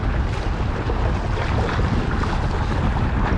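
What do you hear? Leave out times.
Steady wind buffeting the microphone, with choppy sea water lapping and splashing against the breakwater.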